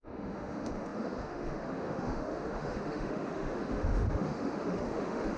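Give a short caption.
A shallow, fast-flowing river running over stones, a steady rushing noise.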